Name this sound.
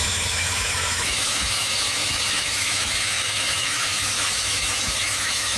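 frying meat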